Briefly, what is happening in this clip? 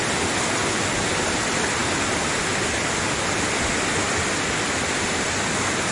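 Rushing white water of a small rocky mountain stream.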